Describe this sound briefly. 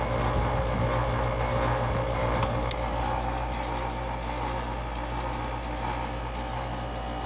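Outdoor condensing unit of a central air conditioner running with a steady hum from the compressor and condenser fan, back in operation on a newly replaced run capacitor. A few sharp clicks stand out over the hum.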